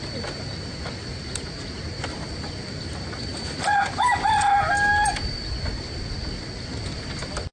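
A rooster crows once, about four seconds in, a call lasting about a second and a half. Behind it run a thin steady high tone and occasional light clicks of bamboo strips being worked.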